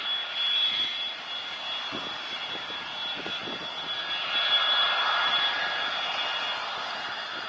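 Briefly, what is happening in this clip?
Boeing 737-200's Pratt & Whitney JT8D turbofans at take-off power on the take-off roll.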